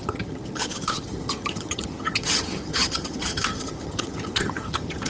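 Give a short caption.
A dog biting chunks off a raw apple held in a hand and chewing them.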